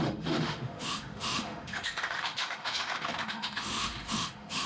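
Short rasping strokes, about two a second, from hand scraping at the edge of a freshly drilled hole in steel.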